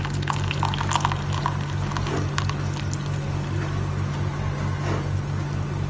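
Hot herbal tea poured from a cezve through a mesh tea strainer into a mug, splashing and trickling, busiest in the first three seconds. A steady low hum runs underneath.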